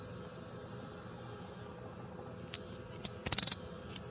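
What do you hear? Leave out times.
Crickets trilling in one steady, continuous high tone.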